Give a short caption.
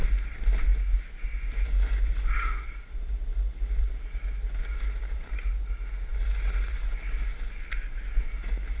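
Snowboard riding through deep powder, heard on an action camera: a steady low rumble of the board in the snow and wind buffeting the microphone.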